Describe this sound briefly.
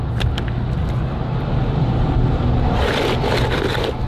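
Leather shoe being rubbed and scraped against loose gravel and dirt on asphalt, a gritty crunching scrape.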